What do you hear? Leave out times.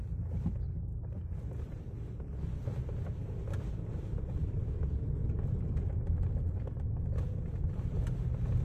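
Car cabin noise while driving on a rough unpaved road.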